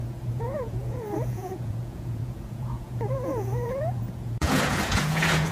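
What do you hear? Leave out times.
Sleeping French bulldog puppies whimpering softly in three short spells of wavering squeaks over a low steady hum.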